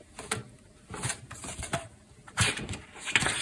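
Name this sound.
book page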